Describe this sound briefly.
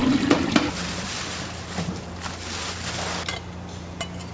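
Running water pouring and splashing into a pot, with dishes and utensils clinking.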